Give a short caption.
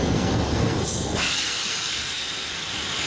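Compressed air hissing steadily out of the locomotive's SA9 independent brake valve as it is released, venting the brake cylinders.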